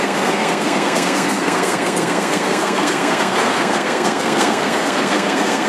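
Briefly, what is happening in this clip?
Freight train of covered car-carrier wagons rolling steadily past, the wheels clattering over the rail joints in a continuous run of clicks.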